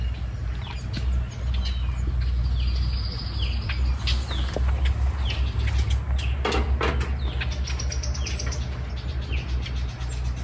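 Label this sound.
bird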